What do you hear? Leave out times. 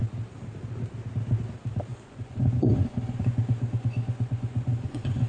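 Metal fork and spoon clinking lightly against each other and the plate while spaghetti is twirled, a few scattered clicks.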